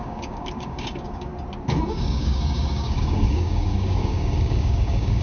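1966 Ford Mustang K-code 289 High Performance V8, a solid-lifter engine, cranked over by the starter for about two seconds, then firing right up and running steadily, heard from inside the cabin.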